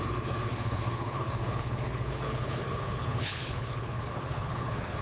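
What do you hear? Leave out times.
Diesel-electric freight locomotives running under power in the distance, a steady low engine drone with a thin high tone above it.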